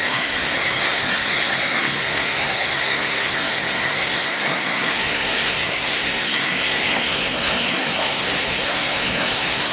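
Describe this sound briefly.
Homemade band sawmill running steadily, its motor and blade giving an even, unchanging noise.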